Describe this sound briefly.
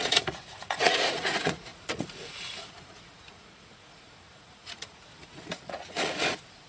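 Socket wrench loosening a car's oil pan drain plug: several short bursts of rattling clicks and metal clinks, with single clicks from handling the tool between them.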